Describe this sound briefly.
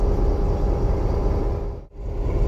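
SNCF BB 67400-class diesel-electric locomotive running with a steady low rumble as it moves slowly along the track.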